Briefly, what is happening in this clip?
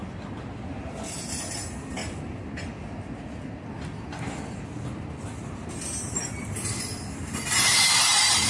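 Freight boxcars rolling over a wooden trestle: a steady rumble of steel wheels on rail, broken by several short, loud, high-pitched wheel squeals.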